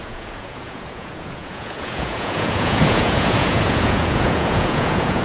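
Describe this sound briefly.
Shallow water lapping against a stone wall, with wind on the microphone.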